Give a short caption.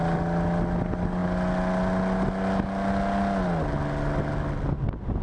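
Hot rod's 4.3-litre V6 with dual exhaust, heard inside the cabin, accelerating.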